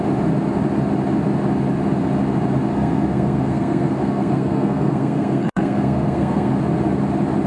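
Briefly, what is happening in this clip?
Steady aircraft cabin noise on final approach: the engines' constant drone with a low steady hum under a wash of airflow noise.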